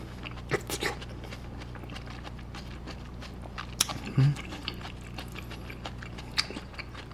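A person eating close to the microphone: chewing a mouthful of rice and Chinese glass noodles soaked in braised-chicken sauce, with scattered wet mouth clicks. A sharp click about three and a half seconds in is likely the metal spoon against the stainless steel pan.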